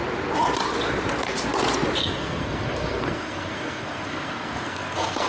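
Sharp pops of a tennis ball struck by rackets and bouncing on a hard court: a serve about half a second in, two more pops in the next second, and another near the end.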